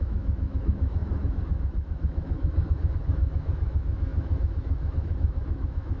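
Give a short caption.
Steady low rumble and hum of a standing passenger train, its diesel locomotive idling.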